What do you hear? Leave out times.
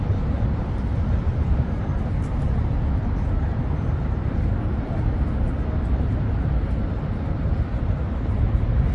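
Steady low rumble of outdoor city ambience.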